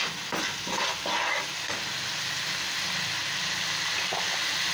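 Thick masala gravy sizzling in a frying pan while a metal spoon scrapes and knocks against the pan about five times in the first two seconds, then a steady sizzle. The masala is being fried to the stage where it releases its oil.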